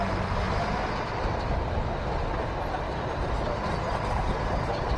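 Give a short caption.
Komatsu crawler bulldozer's diesel engine running steadily under load as it pushes soil.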